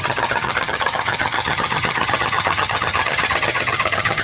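Homemade flame-heated pop-pop boat steam engine putting in a rapid, even stream of pops as it drives the boat through the water.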